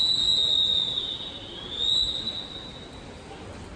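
Swimming referee's whistle: one long blast of about three seconds whose pitch sags in the middle and lifts again before fading. It is the long whistle that tells the backstroke swimmers already in the water to take their position at the wall before the start.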